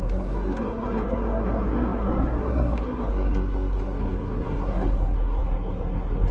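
Steady low rumble of a road vehicle driving, engine and road noise running evenly.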